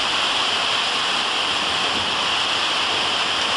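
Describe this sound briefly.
Torrential rain on the roof of an indoor riding arena, heard from inside as a steady, even hiss.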